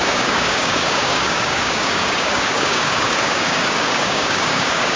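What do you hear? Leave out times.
Shallow river running steadily over rocks and stones, an even rushing sound with no single events.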